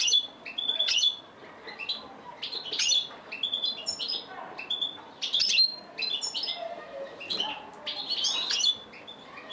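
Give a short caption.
Goldfinch hybrid (mixto) singing.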